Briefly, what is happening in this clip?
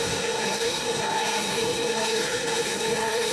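Bandsaw running and cutting a thick hardwood board along a traced curve: a steady hum with a constant tone over the sound of the blade in the wood.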